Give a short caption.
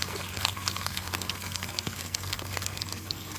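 Muddy water sloshing and splashing as a bamboo ladder leveller is dragged through a flooded rice paddy.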